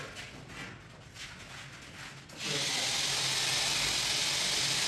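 A handheld electric power tool starts up about halfway through and runs steadily with a loud, high hissing whir, after a few light knocks.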